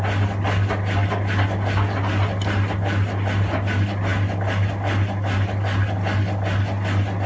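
Miele front-loading washing machine turning its drum slowly with a steady motor hum and a regular swishing pulse about three times a second. The drum is tumbling an off-balance load at low speed to spread it out, a third balance attempt before the spin.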